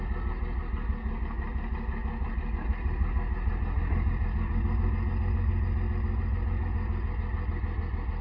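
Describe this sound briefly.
Sterling Acterra truck's diesel engine running steadily with an even low beat, powering the crane hydraulics while the knuckle-boom crane is raised and extended.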